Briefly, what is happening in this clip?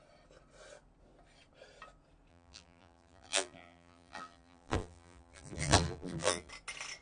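Wooden spoon and chopsticks scraping and clinking in an earthenware bowl.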